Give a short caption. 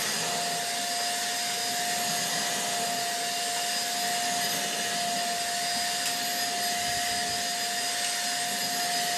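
Mondial Cyclone Stick 1000 stick vacuum cleaner running steadily as it is pushed over a shaggy rug: a constant airflow rush with a high motor whine.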